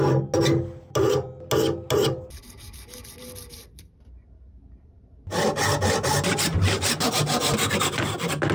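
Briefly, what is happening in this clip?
Hand sanding and filing on a restored screwdriver, including its wooden handle pieces rubbed back and forth on sandpaper.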